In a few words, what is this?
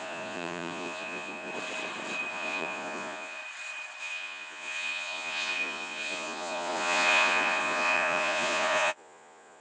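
jet engine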